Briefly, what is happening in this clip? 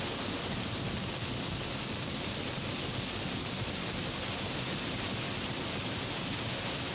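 Maltese ground fireworks (nar tal-art): rows of spinning firework wheels spraying sparks, making a loud, steady rushing hiss.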